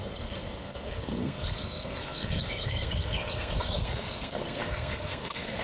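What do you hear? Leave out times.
A baby pine marten eating wet food from a plate close to the microphone.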